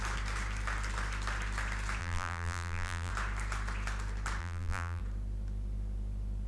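Audience applauding: many hands clapping in a dense patter that stops abruptly about four and a half seconds in.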